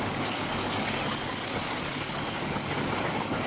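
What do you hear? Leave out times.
A KAI CC206 diesel-electric locomotive sounds its multi-note horn in two long blasts.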